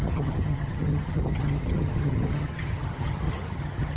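Wind buffeting the microphone: an uneven low rumble that rises and falls in quick gusts, over a faint steady hum.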